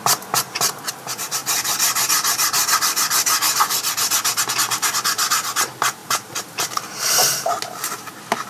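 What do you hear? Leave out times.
Fingers rubbing and handling a tape-wrapped cardboard toilet-paper tube, a scratchy rubbing with scattered sharp clicks.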